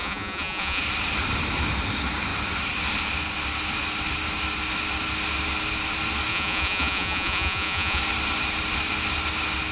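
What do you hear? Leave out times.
Kreidler two-stroke moped engine running at a steady cruising speed, with wind noise over the microphone.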